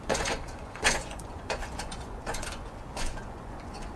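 Boots knocking and scuffing on the rungs of an aluminium ladder as someone climbs it: a string of irregular light knocks and clicks.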